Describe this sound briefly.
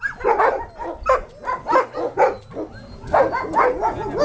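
Several dogs barking and yipping.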